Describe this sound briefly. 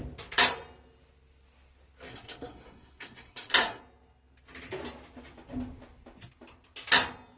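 Scattered knocks and clatter of things being handled.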